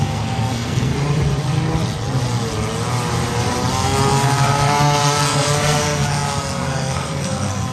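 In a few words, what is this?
race car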